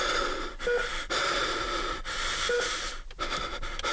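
A hospitalised COVID-19 patient breathing quickly through an oxygen face mask, the air hissing in and out about once a second.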